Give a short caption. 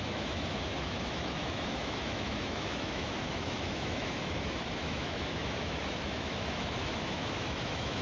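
Waterfall cascading down a narrow rock gorge: a steady, loud rushing of white water.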